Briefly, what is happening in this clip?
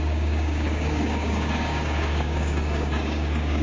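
The diesel generator sets of an Indian Railways LHB brake-and-generator power car are running steadily. The sound is a loud, even engine drone with a deep hum, and it does not change.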